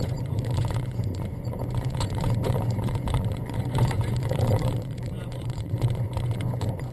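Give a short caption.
Jeep Grand Cherokee engine running under load as it is driven hard over a rough dirt off-road track, heard from inside the cabin, with steady engine drone and frequent knocks and rattles from the body and interior over the bumps.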